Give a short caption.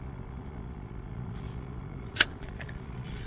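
Steady low mechanical hum, like an engine or motor running.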